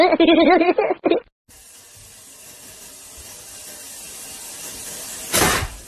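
A cat's drawn-out, wavering meow lasting about a second and a half near the start. Then a faint hiss slowly grows louder, and two short, loud noisy bursts come about half a second apart near the end.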